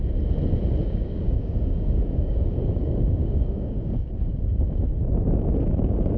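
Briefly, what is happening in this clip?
Airflow buffeting a GoPro Hero 4 Black's microphone in paraglider flight: a steady, loud, low rushing rumble with no let-up.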